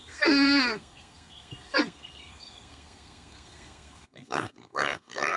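Pigs grunting in a quick run of short, rough grunts in the last second and a half. Earlier there is a single loud pitched animal call that falls and then levels off, and a brief sharp falling squeak.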